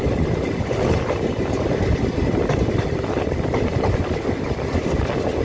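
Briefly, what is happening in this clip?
Shiv Ganga Superfast Express passenger train running on the rails, heard from the open coach door: a steady rumble of wheels on track and rushing air, with scattered sharp clicks.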